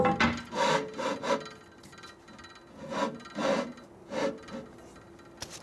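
Ford four-cylinder flathead cylinder head scraping as it is slid back and forth on the engine block's deck, in two bouts of a few rough strokes each, with a couple of light knocks near the end.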